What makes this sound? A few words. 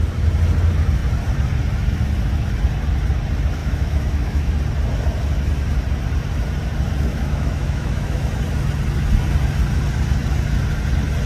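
engine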